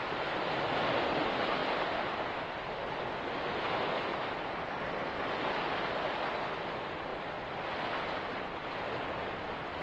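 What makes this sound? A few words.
water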